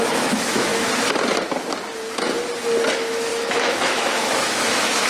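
Hydraulic demolition crusher on a long-reach CAT 336F excavator biting into concrete and a window frame: sharp cracks and crunches of breaking concrete over steady machine noise, with a hum that comes and goes several times.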